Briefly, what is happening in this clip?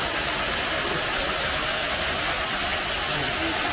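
Steady rush of running water cascading over rocks.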